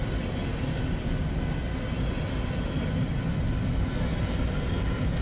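Covered hopper cars of a freight train rolling past at close range: a steady low rumble of steel wheels on the rails.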